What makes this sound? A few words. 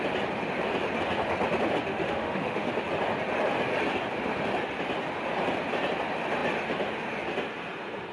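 train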